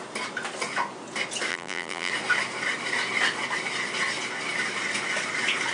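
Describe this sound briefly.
A block of cheese being rubbed up and down a flat handheld metal grater: a run of repeated rasping, scraping strokes.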